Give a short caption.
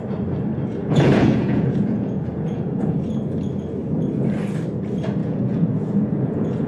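Bridgnorth Cliff Railway funicular car running on its cable-hauled track.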